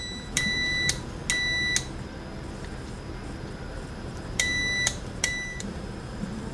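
A continuity tester beeps: five steady high beeps, most about half a second long, with a pause in the middle. Each beep sounds as the rotary on/off switch on the volume control is turned on and its cleaned contacts close.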